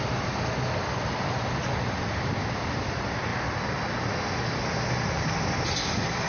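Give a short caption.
Heavy water truck's diesel engine running steadily at idle.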